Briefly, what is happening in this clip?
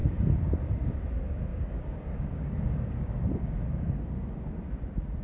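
Boeing 767 jet engines at take-off thrust during the take-off roll, heard as a steady low rumble. A few low thumps of wind hit the microphone.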